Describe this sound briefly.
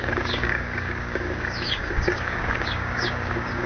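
Small songbirds at a feeder chirping.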